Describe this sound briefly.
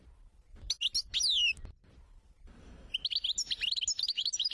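European goldfinch singing: long phrases of rapid twittering and trills broken by short pauses, with an occasional drawn-out nasal note held on one pitch.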